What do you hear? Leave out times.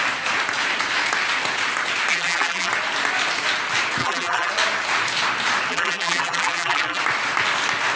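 Audience applauding.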